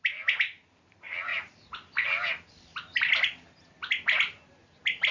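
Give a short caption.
Several caged common quail (batair) calling: sharp, repeated calls overlapping with only brief gaps, with short, higher-pitched notes among them.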